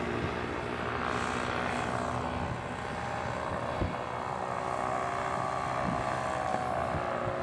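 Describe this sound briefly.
Paramotor engines and propellers droning steadily as powered paragliders fly overhead.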